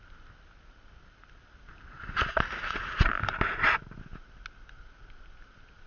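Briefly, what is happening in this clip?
Raindrops ticking irregularly on a GoPro camera's housing over a steady hiss.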